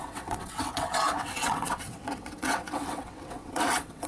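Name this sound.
cardboard box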